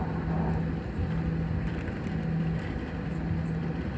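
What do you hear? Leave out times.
Steady cabin noise inside an Airbus A320 taxiing after landing: the engines at idle and airflow, with a low steady hum that drops out briefly a few times.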